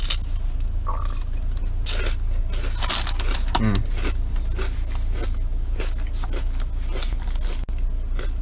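Crisp bites and chewing of a puffed brown rice cake, with sharp crunches about half a second and two and a half seconds in and smaller crackles between. A steady low hum runs underneath.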